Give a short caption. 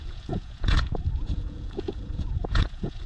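Underwater sound.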